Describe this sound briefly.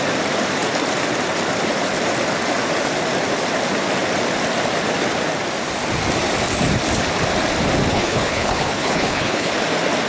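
Shallow mountain stream rushing over rocks and small rapids, a steady water noise.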